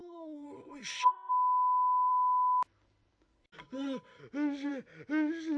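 A man's voice groaning, the pitch falling over about a second and ending in a breathy rush of air; then a steady, high, pure beep tone for about a second and a half. After a short pause the voice makes three short, evenly pitched sounds, about one a second.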